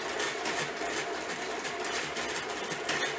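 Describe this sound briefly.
Hand-cranked Dadant radial honey extractor spinning steadily, its gear drive and reel making a continuous mechanical running sound as the frames are spun to sling the honey out.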